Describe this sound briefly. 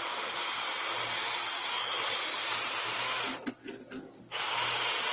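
Small electric motor and gear train of a Piko BR 80 HO-scale model steam locomotive, running with the wheels turning on a test track.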